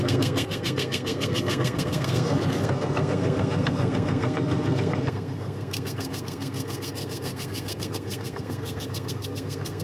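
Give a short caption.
Electric meat grinder running steadily while its auger crunches pieces of a hard cookie into crumbs, a motor hum under a dense crackling.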